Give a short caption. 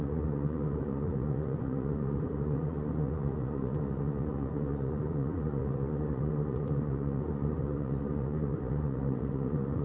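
Steady cabin noise inside an Airbus A319-114 on approach: the rush of airflow over the fuselage and the hum of its CFM56 turbofan engines. It is a constant low rush that holds at one level, with no changes in engine power.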